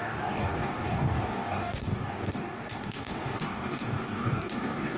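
Lexus LS430 four-pin coil-on-plug ignition coil on a bench test, its spark plug giving a string of short, irregular sharp snaps as the coil fires, over a faint steady hum. The coil is sparking properly, a sign that it is working.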